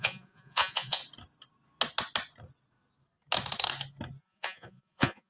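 Groups of sharp, short clicks and taps: a Sanwa analog multimeter's rotary range selector being clicked round its positions, with the meter and its probe leads being handled to set up a bias measurement.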